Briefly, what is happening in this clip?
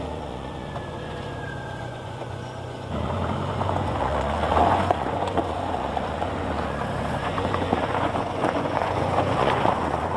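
A small car's engine starts and idles.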